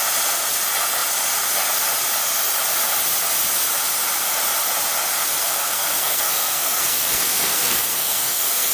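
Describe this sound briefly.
Air plasma cutter cutting: a loud, steady hiss of the plasma arc and compressed-air jet at the torch.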